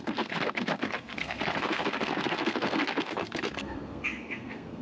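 A one-litre plastic bottle of black leather paint being shaken hard, the liquid sloshing in a rapid rhythmic rattle. The shaking stops about three and a half seconds in, followed by faint pouring as the paint goes into the glass jar of a small spray gun.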